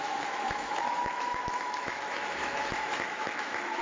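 A small congregation clapping after a baptism by immersion, the separate claps easy to pick out rather than merging into a roar. A long steady high note runs over the clapping and stops near the end.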